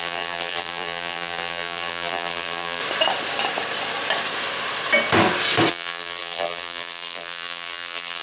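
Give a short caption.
Red lentils frying and sizzling in a pot of sautéed onion and tomato, stirred with a wooden spoon that scrapes and knocks against the pot.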